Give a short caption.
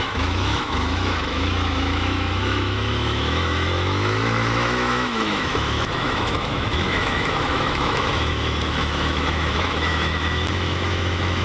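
Motorcycle engine running steadily beneath the rider as he rides.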